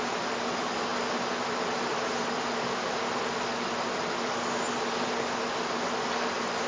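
A steady, faint buzzing hum under a low hiss, unchanging throughout, with no separate clicks or splashes.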